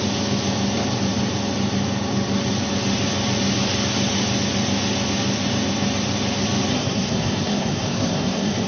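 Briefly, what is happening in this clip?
Potato cubes sizzling in oil in a stainless steel frying pan over a steady hum.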